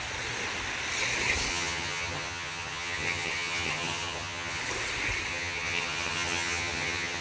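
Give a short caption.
Small waves washing onto the shore.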